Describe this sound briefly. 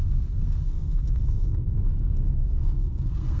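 In-cabin road noise of a Maruti Suzuki Ciaz driving slowly over a rough, potholed road: a steady low rumble of engine and tyres, broken by a few brief knocks and rattles as the car rides over the bumps.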